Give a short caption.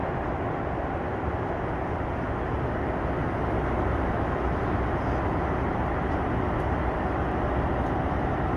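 Steady cabin noise of a Boeing 737 MAX 9 airliner in flight: an even rush of airflow and engine noise that does not change.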